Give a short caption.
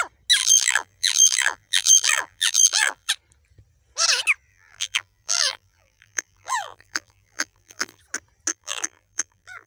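Grey francolin calling.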